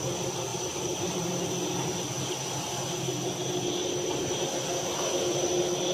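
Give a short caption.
Industrial brush sanding machine running.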